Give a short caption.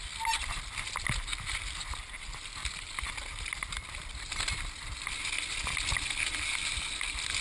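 Mountain bike descending a rough dirt-and-stone forest trail at speed: tyres rolling over the ground under a low rumble, with frequent sharp clattering knocks and rattles as the bike hits bumps and stones.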